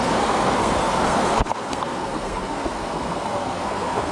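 Floodwater rushing down a street in a steady torrent. A short knock comes about one and a half seconds in, and after it the rush is slightly quieter.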